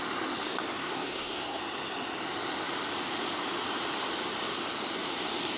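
Water poured into a hot kazan of fried meat, onion and carrots, sizzling and hissing steadily as it flashes to steam on the hot fat and metal. A short sharp click comes about half a second in.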